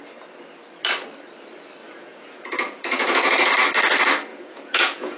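Claw hammer tapping nails into a glued wooden butt joint. A single tap about a second in, a couple more near the middle, then a fast flurry of light taps lasting over a second, and one more tap near the end.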